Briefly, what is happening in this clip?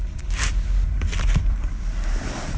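Wind buffeting the microphone in gusts over a steady low rumble, with scattered crackles and clicks.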